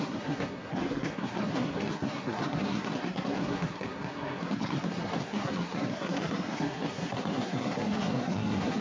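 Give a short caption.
Massed voladores (stick rockets) fired in rapid succession from launch racks.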